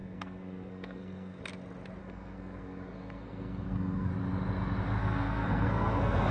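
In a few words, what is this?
car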